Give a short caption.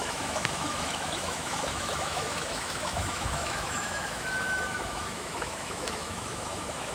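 Steady rushing of a small forest stream.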